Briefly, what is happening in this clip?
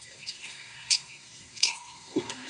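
Kitchenware clinking and scraping: utensils against metal dishes and pots.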